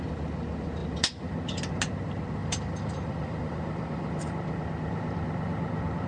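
Bus engine running steadily as the bus drives, heard from inside the bus. A few light clicks and knocks come between about one and two and a half seconds in.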